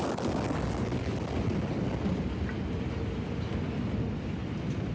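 Rumbling roar of the Beirut port explosion, picked up on a phone just after the blast wave hits: a dense, steady rumble with a few faint clicks and rattles in it.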